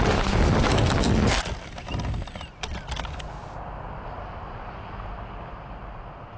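Loud wind buffeting and clattering on the GoPro's microphone as a DJI Phantom 2 quadcopter tumbles onto the road. The noise cuts off suddenly about one and a half seconds in, a few light knocks follow as it comes to rest, then only a faint hiss that fades.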